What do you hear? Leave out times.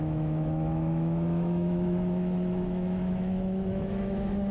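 Kawasaki Ninja ZX-25R's 250 cc four-cylinder engine running at a steady cruise under a constant rush of noise.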